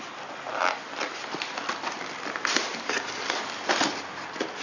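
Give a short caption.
Cardboard building-brick set box being handled and opened, the lid lifted off: scraping and rustling of card with several sharp taps.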